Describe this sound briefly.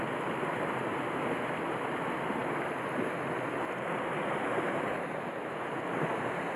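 Steady rush of a small mountain stream's white water cascading down a rocky chute and falling into a pool, running with spring snowmelt.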